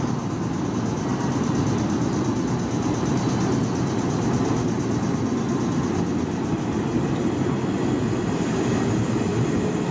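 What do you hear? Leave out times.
JR 115 series electric train departing: a steady running rumble with a faint rising motor whine as it picks up speed.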